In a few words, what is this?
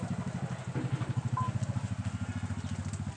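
engine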